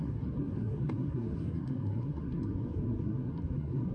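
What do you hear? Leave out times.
Steady cabin noise inside a Boeing 737 MAX 8 in flight: the loud, even rush of airflow and its CFM LEAP-1B engines.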